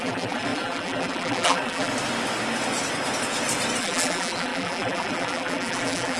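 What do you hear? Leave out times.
Steady background noise of a restaurant kitchen, an even hum and hiss, with scattered light clicks and clinks.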